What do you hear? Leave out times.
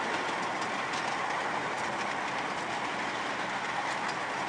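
Ride-on miniature train rolling along its track, heard from one of its riding cars: a steady rolling noise of wheels on the rails.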